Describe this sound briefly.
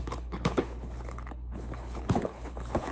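Cardboard shipping box being pulled and torn open by hand: irregular rustling and tearing of cardboard flaps with scattered sharp crackles.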